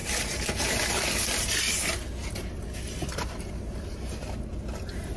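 A paper food bag rustling and crinkling for about two seconds near the start, then a few lighter rustles and ticks, over a steady low rumble inside the parked car's cabin.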